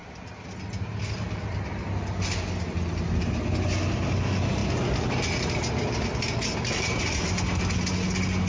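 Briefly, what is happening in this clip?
Elite automatic gate operator running: its electric motor hums steadily as it drives a metal mesh gate, with rattling and clicking from the gate hardware.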